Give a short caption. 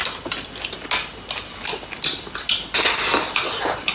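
Chopsticks clicking against bowls while people eat and slurp glass noodles.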